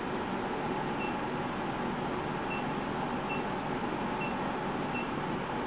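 Steady, even rushing noise like a fan or ventilation running, with faint short high beeps every second or so through the middle.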